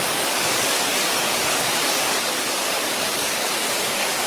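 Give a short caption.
Waterfall pouring down a rock face: a steady, even rush of falling water.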